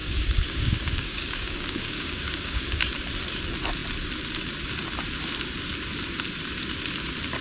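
Onions frying in a pan on a portable gas camping stove: a steady sizzle with a few sharp crackles. A few low bumps sound in the first second.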